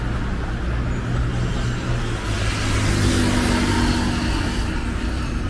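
Road traffic at a city junction: a steady low engine rumble, with one vehicle passing close and loudest about three to four seconds in.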